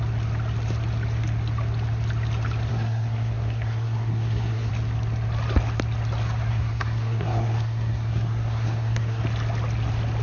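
A steady low hum over faint water lapping among the shore rocks, with scattered faint clicks and tearing as a Komodo dragon pulls at a turtle carcass. A sharp click comes about five seconds in.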